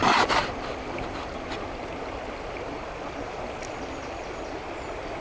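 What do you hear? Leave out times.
Shallow creek water running steadily over a gravel bed.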